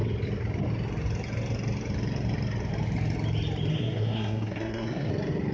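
An engine running steadily at idle, a constant low hum.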